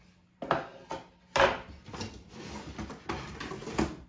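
A thin laser-cut wooden clip frame is set down on a wooden tabletop with a couple of sharp knocks. A louder clatter follows about one and a half seconds in, then a few seconds of rustling and scraping as hands rummage through a cardboard box of wooden craft pieces.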